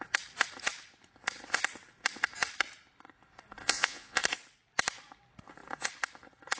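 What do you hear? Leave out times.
Handheld crackling fountain firework tube spraying sparks, giving off a dense stream of sharp crackles and pops in irregular clusters.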